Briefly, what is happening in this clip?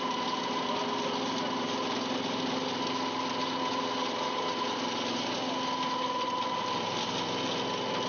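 Animal feed pellet mill running at a steady speed while it presses out pellets: a continuous mechanical drone with a steady high whine over a dense rushing noise.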